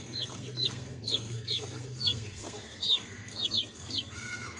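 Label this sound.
chicken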